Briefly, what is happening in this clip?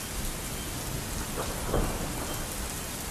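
Steady rain with repeated rolls of thunder, as in a thunderstorm recording.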